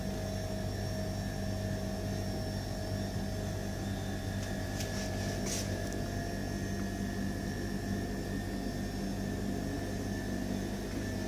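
Steady machine hum with several held tones, and a couple of faint clicks about halfway through; it fades out at the very end.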